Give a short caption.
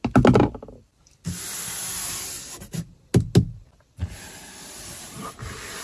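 Hands working a Jeep Compass's interior trim: a series of plastic clicks, knocks and thunks from the seat-adjustment levers, the dashboard and the sun visor's mirror cover, with short quiet gaps between.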